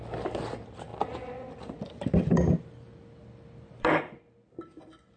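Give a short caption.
Kitchen things being handled and set down on a table.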